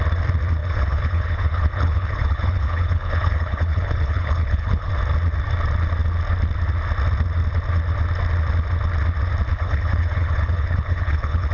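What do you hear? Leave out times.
Wind buffeting the microphone of a handlebar-mounted camera on a high-speed road-bike descent: a loud, steady, low rumble.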